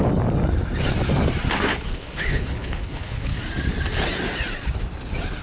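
Wind rumbling on the microphone, over which a Traxxas X-Maxx electric RC monster truck is driving on a gravel and dirt slope, its motor and tyres heard at a distance. A single sharp knock about one and a half seconds in.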